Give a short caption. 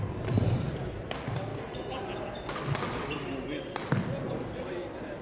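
Badminton play on a gym floor.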